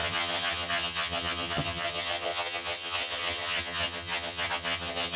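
Hand salt grinder being twisted, giving a rapid, uneven run of crunching clicks as it grinds.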